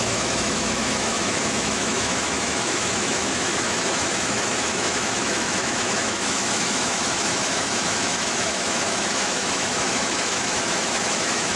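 Steady rush of water from Ravana Falls, a waterfall cascading down several rocky tiers.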